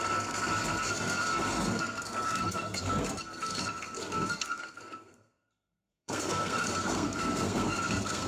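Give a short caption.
InstaCuppa electric chopper's motor running with the garlic-peeler attachment, a steady high whine over the rattle and clink of garlic cloves being tumbled against the bowl as their skins come off.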